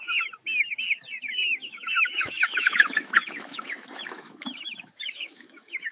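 A flock of young chickens cheeping, many short high calls overlapping, busiest and loudest about three seconds in.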